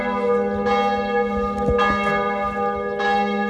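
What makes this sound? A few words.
church bell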